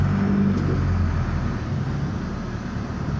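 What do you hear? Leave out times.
The air-cooled Deutz diesel engine of an Otokar M-2000 midibus, heard from inside the bus.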